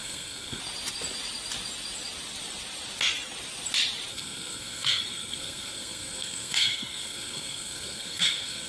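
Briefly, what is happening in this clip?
Wood being chopped.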